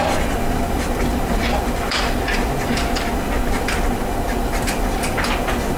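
Felt-tip marker writing on a paper legal pad: a series of short, irregular strokes, with a cluster of them about five seconds in.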